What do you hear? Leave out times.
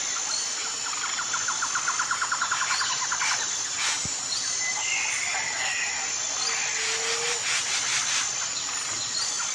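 Tropical forest ambience.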